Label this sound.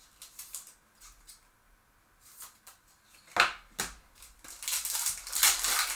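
foil wrapper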